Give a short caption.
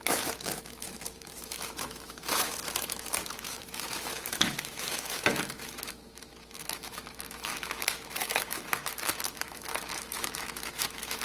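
Clear plastic bag crinkling and crackling as it is handled and pulled open, with many sharp irregular crackles.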